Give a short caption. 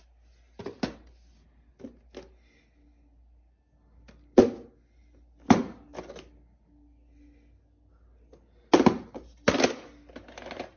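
Hard plastic VHS tape cases and a videocassette being handled.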